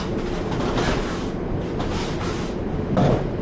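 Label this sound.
wooden pole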